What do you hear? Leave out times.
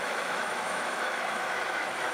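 Medical trauma helicopter's turbine engines and rotor running loud and steady as it lifts off, with a thin high turbine whine over the rotor noise.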